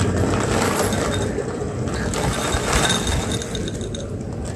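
Crispy fried sev poured from a plastic bag into a glass bowl: a dense rattle of dry pieces clinking on the glass, with the bag rustling. It thins out toward the end as the bowl fills.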